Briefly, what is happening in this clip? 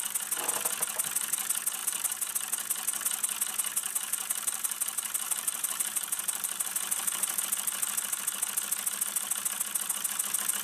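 Mamod SP7 twin sleeve-valve model steam engine running steadily: a fast, even beat of exhaust chuffs over a constant steam hiss.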